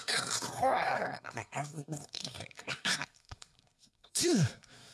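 A man's acted, strained scream with gargling, choking crackles, then a short groan falling in pitch near the end: a voiced scream of agony.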